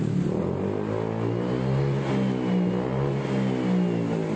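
Honda PCX 160 scooter's single-cylinder engine revving through a custom SKR racing exhaust, the revs rising and falling twice. The exhaust note is the second revision, tuned to a mellower ('adem') tone the owner accepted.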